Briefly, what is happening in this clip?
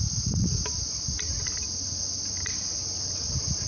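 Light metallic clicks and taps of an open-end spanner working the nuts on the studs of an aluminium timing cover. Underneath runs a steady high-pitched insect drone like crickets.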